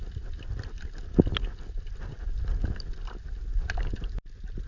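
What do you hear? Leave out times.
Water moving and gurgling around a camera held underwater, heard through the housing as a low rumble scattered with small sharp clicks.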